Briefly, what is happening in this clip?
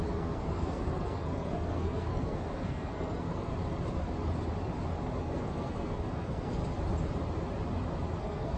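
City bus engine and road noise heard from inside the cabin, a steady low drone as the bus runs along without stopping.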